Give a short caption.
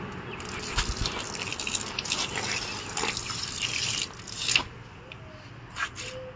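Water being poured onto garden plants and soil, splashing and dripping in faint irregular spatters.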